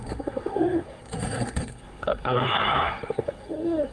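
Pigeons cooing: two short runs of low coos, one early and one near the end, with a brief rushing noise about halfway through.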